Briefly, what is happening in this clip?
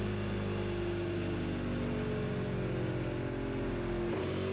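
Quattrini-tuned Vespa PX single-cylinder two-stroke engine running on a roller dyno, its pitch sinking slowly as the revs fall back toward 2,800 rpm, the starting speed for a power run.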